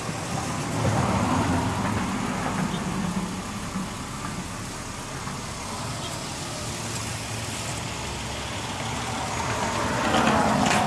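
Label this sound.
car engine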